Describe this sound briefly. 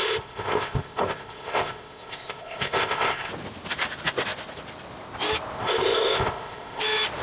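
Plastic sheeting rustling and scraping as it is pulled down off a lumber shed, in repeated short bursts with a few sharp knocks between them.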